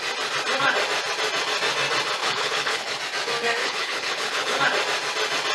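Radio-sweep spirit box scanning: continuous choppy, scratchy static with faint snatches of sound as it skips between stations, one of which is captioned as a voice saying "I'm here".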